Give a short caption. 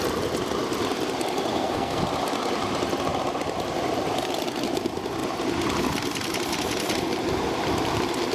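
Live steam model of ET&WNC #12 'Tweetsie' running at speed along its track, a steady clatter of the locomotive and its wheels on the rails.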